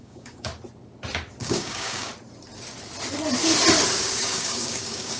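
Rustling of a white artificial Christmas tree's stiff plastic branches brushing against each other and the cardboard box as a section is lifted out. The rustle swells about two and a half seconds in, after a few light handling clicks.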